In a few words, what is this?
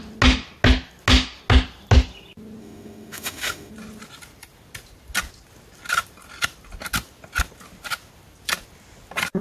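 knife whittling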